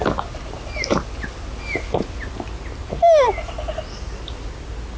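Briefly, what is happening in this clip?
Macaque calls.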